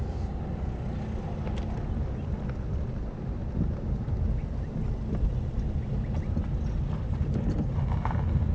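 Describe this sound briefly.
Car engine and tyre rumble heard from inside the car as it drives along a narrow country lane.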